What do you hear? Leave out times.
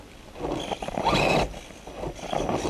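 Axial SCX10 Honcho RC rock crawler's electric motor and gear drive whining in throttle bursts as it works up a steep rock ledge.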